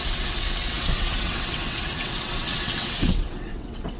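Kitchen faucet running into a stainless steel sink in a steady hiss. It is shut off about three seconds in, with a short knock just before it stops.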